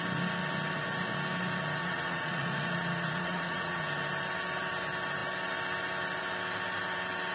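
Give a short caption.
Electric motor of a cordless 21-volt grass cutter spinning its blade with no load at about 11,000 RPM, fed about 20.6 volts.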